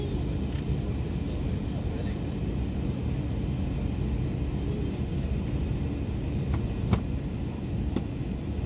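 Steady low rumble of cabin noise inside an Airbus A321 with its jet engines at idle on the taxiway. A few sharp clicks come near the end, the loudest about seven seconds in.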